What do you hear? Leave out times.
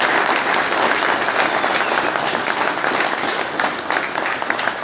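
Wedding guests applauding.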